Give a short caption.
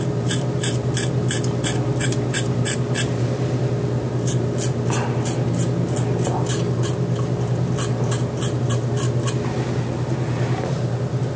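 Rockwell R1 double-edge safety razor scraping through lathered stubble on the upper lip.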